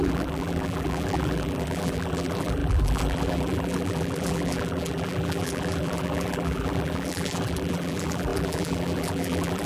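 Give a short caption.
Room ambience of a large, reverberant church with a seated congregation: a low background of faint voices and movement.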